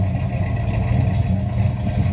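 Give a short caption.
1970 Pontiac GTO Judge's V8 idling steadily, a low even rumble from the dual exhaust.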